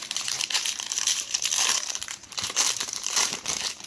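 Foil wrapper of a jumbo pack of Topps baseball cards crinkling as it is torn open and the card stack is pulled out. The crackling stops about three and a half seconds in.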